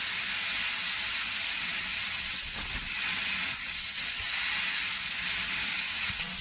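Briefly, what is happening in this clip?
Fiber laser cutting head cutting thin sheet metal: a loud, steady hiss of assist gas blowing from the nozzle.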